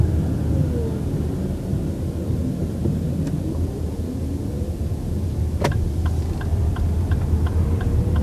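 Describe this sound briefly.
Cabin sound of a 2024 Lexus RX350h hybrid pulling away at low speed: a steady low road and drivetrain rumble.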